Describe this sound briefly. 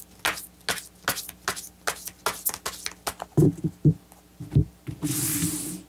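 Tarot cards handled and shuffled, a run of sharp clicks and a few duller knocks.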